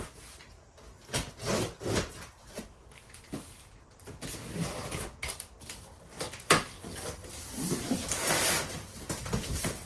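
A TOUGHBUILT utility knife slicing through packing tape on a cardboard box, with short scratchy rasps and clicks. Near the end the cardboard flaps scrape as they are pulled open.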